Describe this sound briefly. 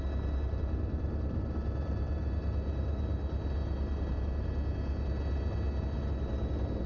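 Helicopter in flight heard from inside the cabin: a loud, steady low rotor drone with a constant high engine whine above it.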